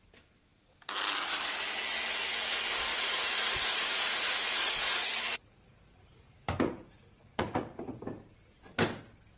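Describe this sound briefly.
An electric hand planer's motor winding down.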